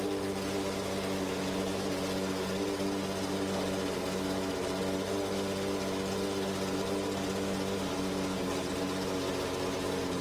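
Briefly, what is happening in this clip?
1995 Ferrari 412 T2 Formula 1 car's 3.0-litre V12 idling steadily.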